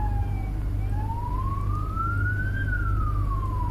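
Police car siren in a slow wail: its pitch falls, rises for about two seconds, then falls again, over a steady low hum.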